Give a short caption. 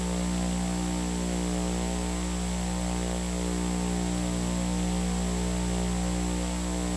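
Steady electrical mains hum with a stack of overtones and a faint, steady high-pitched whine, unchanging throughout.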